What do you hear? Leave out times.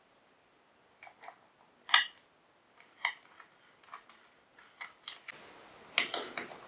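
Irregular light clicks and knocks of handling work, like small parts or tools being picked up and set down, over near silence.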